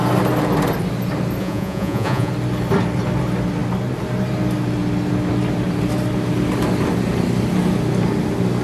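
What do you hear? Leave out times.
Kobelco SK200 hydraulic excavator's diesel engine running steadily under load as it digs and swings dirt into a dump truck.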